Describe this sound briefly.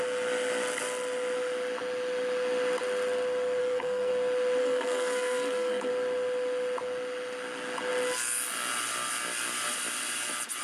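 An RCA AR-77 shortwave receiver being tuned: hiss and static through its speaker.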